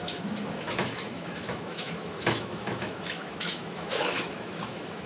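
Two people eating fried rice and chicken curry by hand, close to the microphone: irregular mouth smacks and chewing, with soft clicks and rustles of fingers working rice on the plates.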